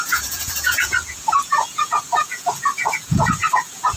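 Chickens clucking faintly in the background, a run of short calls several a second, with a soft low thump about three seconds in.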